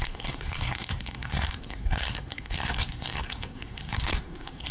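Clear plastic packet of puffy stickers crinkling as it is handled close to the microphone, with irregular crackles throughout.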